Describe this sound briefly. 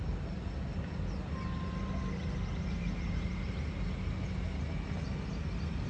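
Steady low rumble of background noise, with faint high chirps now and then.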